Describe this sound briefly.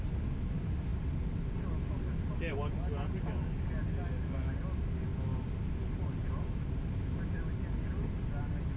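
Steady low rumble inside a jet airliner's cockpit as it taxis on idle engines.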